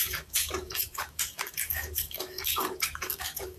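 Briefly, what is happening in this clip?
A person chewing and biting into food held close to the microphone, with many short, irregular mouth clicks.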